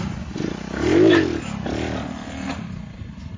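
Honda CD70's small single-cylinder four-stroke engine running, revved up and back down once about a second in, then given a shorter blip of throttle.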